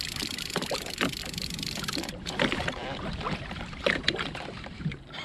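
Small waves slapping and gurgling against a Sea-Doo GTX jet ski's hull, with short splashy knocks now and then over a low steady rumble of wind on the microphone.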